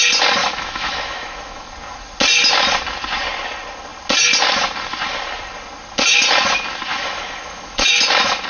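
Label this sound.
gunshots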